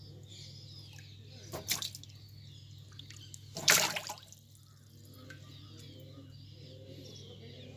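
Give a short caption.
A small water bird splashing in a plastic tub of water.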